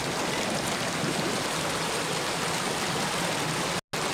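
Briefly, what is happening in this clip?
Steady rush of flowing stream water.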